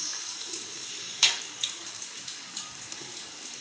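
The last steam hissing out of an aluminium pressure cooker's vent as its weight valve is lifted by hand to release the remaining pressure, fading out within about a second. After it comes a few light metal clicks from handling the weight and lid, the sharpest about one and a half seconds in.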